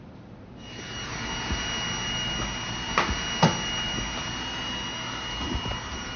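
Robot vacuum cleaner switching on and running with a steady whir and a thin high whine. It knocks sharply twice, and then it cuts off suddenly.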